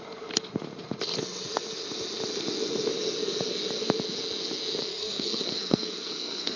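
Panasonic ZS20 compact camera's built-in zoom motor whirring steadily for about six seconds as the lens zooms out. It starts and stops abruptly and ends with a few sharp clicks.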